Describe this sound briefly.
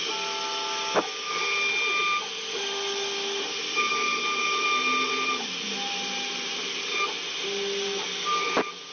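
CNC wood-carving router running while it cuts: a steady high hiss from the spindle and cutter, with short whining tones that keep jumping between pitches as the machine moves.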